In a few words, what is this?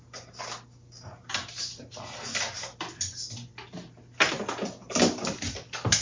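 handling noise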